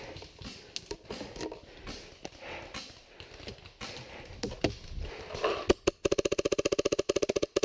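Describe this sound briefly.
Paintball guns firing.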